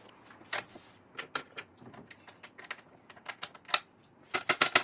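A wet scouring sponge scrubbing the bare wooden floor and front rail of a cabinet: irregular short scuffs and light knocks, turning into a quick run of strokes near the end.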